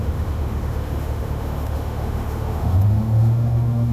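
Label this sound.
aerosol cans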